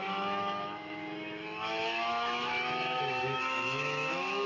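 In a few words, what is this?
motorcycle engine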